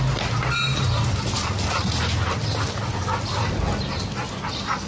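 Dogs whimpering and yipping, over many short clicks of claws and footsteps on the stairs.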